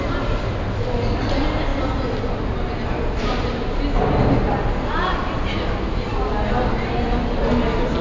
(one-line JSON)
{"title": "essen, willy brandt platz, passage", "date": "2011-06-09 22:22:00", "description": "The moving stairways down into a passage underneath the street - a short walk and up with a moving stairway again.\nProjekt - Klangpromenade Essen - topograpgic field recordings and social ambiences", "latitude": "51.45", "longitude": "7.01", "altitude": "89", "timezone": "Europe/Berlin"}